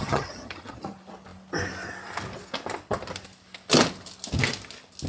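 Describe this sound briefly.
Scattered knocks and scrapes of stone rubble and blocks being handled and set down.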